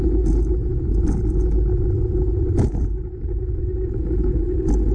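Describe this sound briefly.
Wind rumble and road noise on a camera mounted on a moving bike, with a steady hum and scattered clicks and rattles from the bike over bumps in the road.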